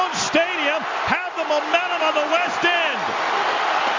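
Stadium crowd cheering, with a wavering voice over the cheering and a few short knocks.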